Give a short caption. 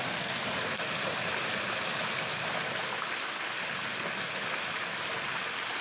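Hot oil in a deep-fryer pot bubbling and sizzling steadily around a whole turkey just lowered in, with a few sharp pops of spattering oil.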